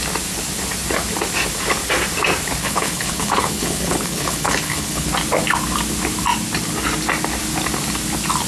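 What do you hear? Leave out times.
A person chewing and biting food close to the microphone, with many small irregular mouth clicks.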